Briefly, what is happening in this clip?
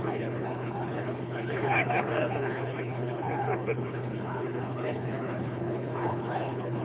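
Indistinct, distant calls and shouts from a soccer match, over a steady low hum throughout.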